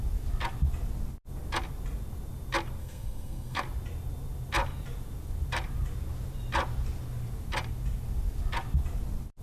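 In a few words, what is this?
clock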